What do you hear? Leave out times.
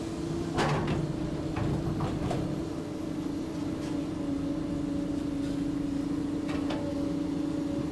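Komatsu PC200 hydraulic excavator's diesel engine running steadily under load, with a held tone over the drone.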